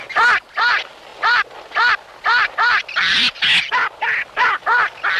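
Baboon calling over and over in short, arched screeches, two or three a second, while its hand is trapped in a hole.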